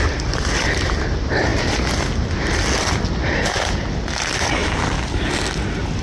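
Footsteps crunching through dry grass and fallen leaves at an unhurried walking pace, about one step a second.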